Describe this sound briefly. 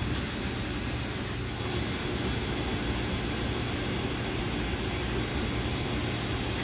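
Steady machinery roar of a building mechanical room.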